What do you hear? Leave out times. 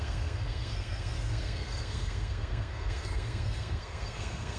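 Union Pacific double-stack freight train rolling slowly past, a steady low rumble of the cars on the rails.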